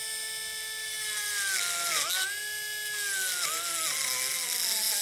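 Pencil die grinder with a small burr running at a high whine, grinding a bridge port into a Mazda 13B rotary engine's side housing. The pitch dips sharply twice as the burr bites into the metal, about two seconds in and again near four seconds, then sags lower toward the end under load.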